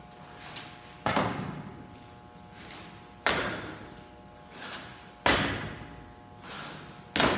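Feet landing on rubber gym flooring during repeated switch split squat jumps: four thuds about two seconds apart, each with a fainter sound about half a second before it.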